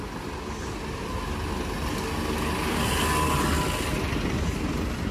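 A motor vehicle passing on the street, growing louder to its closest about three and a half seconds in and then fading, over a steady rumble of wind on the microphone from the moving bicycle.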